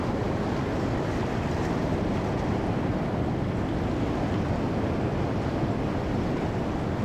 crashing waves
the city, the country & me: october 5, 2010
5 October 2010, 17:01